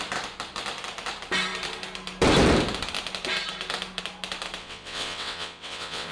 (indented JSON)
{
  "title": "白沙屯, 苗栗縣通霄鎮 - Matsu Pilgrimage Procession",
  "date": "2017-03-09 12:41:00",
  "description": "Matsu Pilgrimage Procession, Crowded crowd, Fireworks and firecrackers sound",
  "latitude": "24.56",
  "longitude": "120.71",
  "altitude": "10",
  "timezone": "Asia/Taipei"
}